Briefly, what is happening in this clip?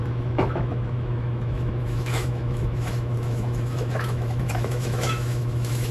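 A cardboard box being opened and its packaging handled: a few soft knocks and clicks.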